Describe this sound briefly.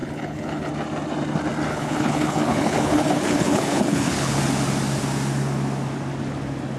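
Steady engine drone while a Waverunner personal watercraft runs past close by.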